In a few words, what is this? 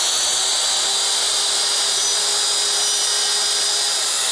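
circular saw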